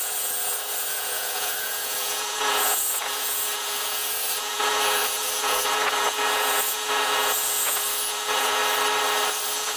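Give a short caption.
A wood lathe turning a crotch-wood bowl blank while a bowl gouge cuts it: a continuous rasping scrape over the steady hum of the lathe motor.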